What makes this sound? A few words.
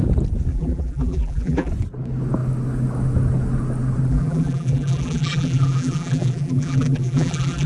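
outboard motor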